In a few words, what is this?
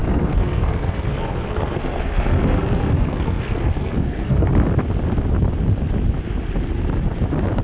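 helicopter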